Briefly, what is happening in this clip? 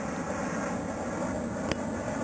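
Aircraft passing overhead, a loud steady rush of engine noise.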